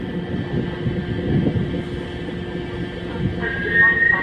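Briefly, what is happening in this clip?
Steady low drone of a ship's engines and machinery, heard from the forward deck while the ship manoeuvres into a berth.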